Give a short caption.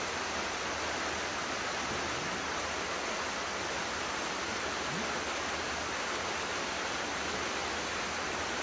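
A steady, even hiss with no distinct events, like static or rushing water.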